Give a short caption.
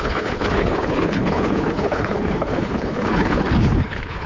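Mountain bike riding along a dirt track strewn with fallen leaves: tyres rolling over the leaves and dirt with the bike rattling, and wind rumbling on the microphone.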